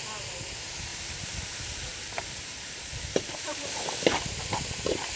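Tomato, onion and green-chile sauce sizzling in a skillet with a steady hiss. From about two seconds in there are a few short clicks and scrapes.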